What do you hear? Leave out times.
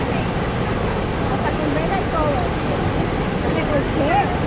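Niagara's Horseshoe Falls pouring steadily, a dense, even rush of falling water, with faint voices of people talking underneath.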